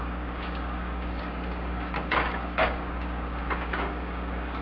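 Light clatter of kitchenware being handled: two sharp knocks about two seconds in, then a softer pair about a second later, over a faint steady hum.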